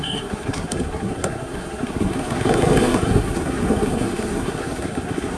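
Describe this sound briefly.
Bajaj Pulsar RS 200's single-cylinder engine running as the motorcycle is ridden along a rough dirt track, with steady low wind and road noise.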